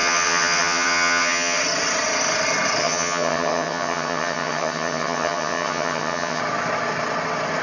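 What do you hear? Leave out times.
Homemade table saw running.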